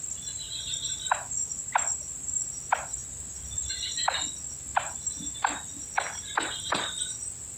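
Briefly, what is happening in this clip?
Steady high-pitched insect drone.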